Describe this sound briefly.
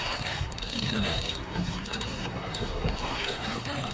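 Wind buffeting the microphone, with the gears of a Daiwa spinning reel clicking and whirring now and then as a fish is fought on the line.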